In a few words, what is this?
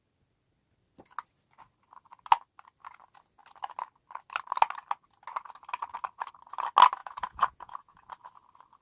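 tape dispenser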